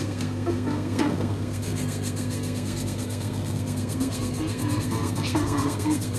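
Felt-tip pen scribbling on the paper of a colouring book, quick back-and-forth colouring strokes, faint.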